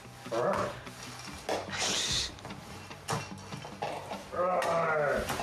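A person making drawn-out, bleating dinosaur calls: a short one about a second in and a longer, louder one near the end. Light clicks of plastic toy pieces on the floor come in between.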